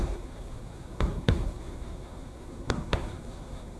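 A few light taps and knocks, about five spread over four seconds with pauses between, such as chalk or a marker striking a board while writing.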